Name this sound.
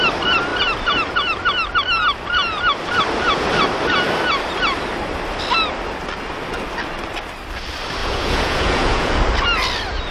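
sea waves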